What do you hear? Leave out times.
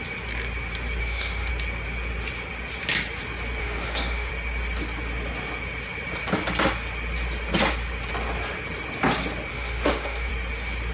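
Kitchen room tone: a steady low hum with a faint high whine.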